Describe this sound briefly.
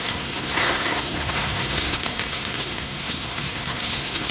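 Steak searing on a hot flat-top griddle, sizzling and crackling steadily.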